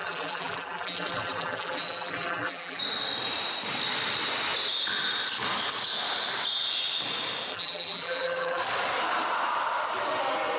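Basketball dribbled hard on a hardwood gym floor, irregular bounces echoing in a large hall, with short high-pitched sneaker squeaks as the players cut.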